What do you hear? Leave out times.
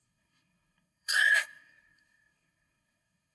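Muntjac (barking deer) barking.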